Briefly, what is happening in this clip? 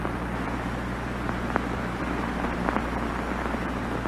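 Off-air television static: a steady hiss with a low hum beneath it and a few faint clicks.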